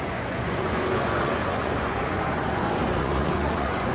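Steady traffic noise from a car and a motorbike moving slowly past: engines and tyres.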